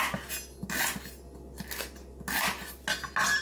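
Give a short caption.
Chef's knife chopping green onion on a bamboo cutting board.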